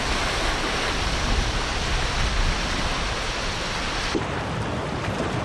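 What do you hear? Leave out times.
Boat engines droning as powerboats run past, coming and going, over the wash of waves and wake and steady wind noise on the microphone.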